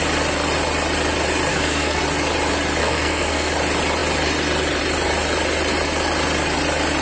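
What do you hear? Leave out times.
Truck-mounted borewell drilling rig running continuously and loudly, a steady engine and machinery noise. Its tone shifts a few times.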